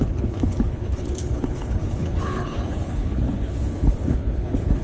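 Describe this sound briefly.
Water slapping and knocking irregularly against the hull of a small boat, with wind rumbling on the microphone.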